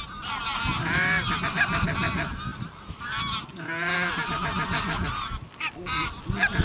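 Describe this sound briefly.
A flock of barnacle geese calling.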